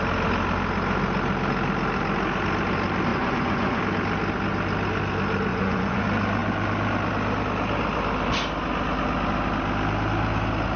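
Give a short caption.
JCB Fastrac tractor's diesel engine idling steadily.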